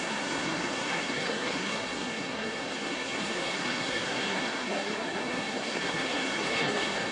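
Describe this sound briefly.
Passenger coaches of a German Federal Railway train rolling past on the station track.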